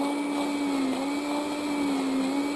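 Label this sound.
immersion blender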